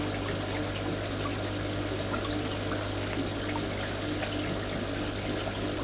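Aquarium water trickling and splashing steadily, as from a filter outflow, over a steady low hum.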